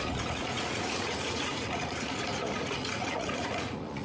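Wire whisk beating a thin oil-and-vinegar dressing in a plastic mixing bowl: a steady, rapid scraping and clicking of the wires against the bowl, with one sharper tap near the end.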